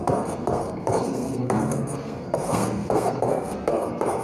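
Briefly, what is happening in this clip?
Chalk writing on a chalkboard: quick, irregular taps and scratches of the chalk stick forming letters, with short pauses between words.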